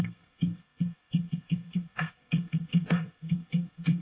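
Stylus tapping on a tablet's glass screen while handwriting: a quiet, irregular series of short taps, about four a second, with two sharper ticks a little past two and three seconds in.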